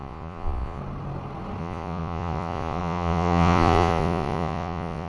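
A road vehicle passing by, its noise swelling to a peak about three and a half seconds in and then fading away.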